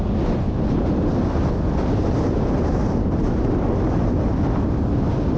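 Wind buffeting the microphone in a loud, steady low rumble, with harvest machinery running underneath.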